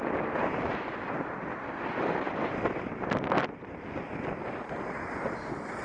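Wind rushing over the microphone of a camera moving along a cycle path, with road traffic running underneath. A short rattle of clicks about three and a half seconds in.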